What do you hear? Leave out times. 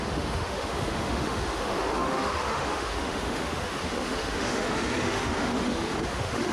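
Seaside ambience.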